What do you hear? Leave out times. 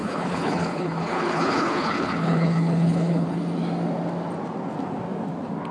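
A motor vehicle drives past.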